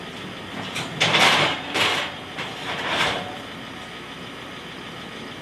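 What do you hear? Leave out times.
Oven door and metal baking pan being handled as the pan is taken out of the oven: a few short scraping, clattering bursts and sharp clicks over a steady background hum.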